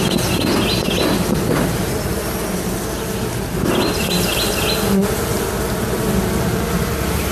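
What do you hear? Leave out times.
Honeybees buzzing in a hive as its inner cover is pried open.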